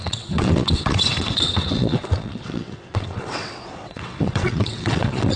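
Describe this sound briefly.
A basketball dribbled on a hardwood gym floor, with repeated sharp bounces and sneakers squeaking on the boards several times.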